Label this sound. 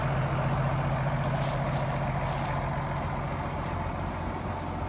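tractor engine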